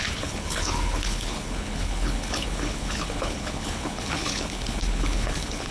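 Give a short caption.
A person chewing a crispy breaded fried chicken cutlet, faint, with scattered sharp crunches of the coating.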